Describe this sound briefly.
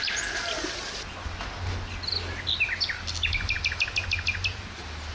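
Domestic geese honking.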